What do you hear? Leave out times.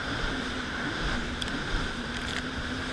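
Yamaha VX110 jet ski's four-stroke engine running at a steady pitch while under way, with water rushing against the hull and wind on the microphone.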